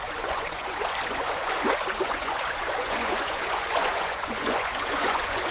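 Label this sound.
lapping water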